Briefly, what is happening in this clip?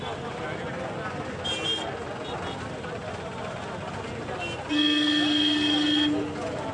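Steady hubbub of a large crowd walking in a procession.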